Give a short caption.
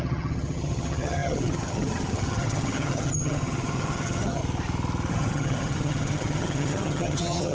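Trials motorcycle engine running steadily, mostly at idle, with voices talking over it.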